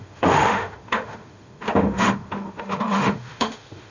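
Footsteps and knocks on bare wooden stairs and floorboards, irregular, with the loudest knock about half a second in, and some rubbing of wood.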